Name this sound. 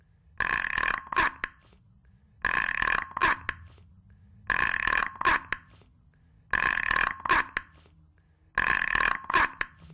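sound loop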